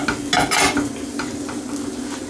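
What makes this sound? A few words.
spatula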